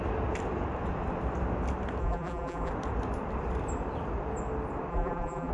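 Steady low outdoor background rumble with faint scattered clicks. From about four seconds in, a small bird gives three short, thin, high-pitched calls.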